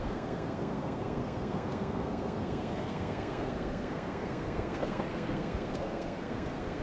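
Steady rushing of sea surf with wind on the microphone, and a few faint clicks in the second half.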